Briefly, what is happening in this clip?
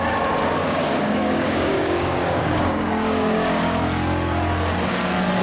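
Several stock pickup race trucks running hard on the track, their engine notes overlapping and rising and falling in pitch as they accelerate and pass.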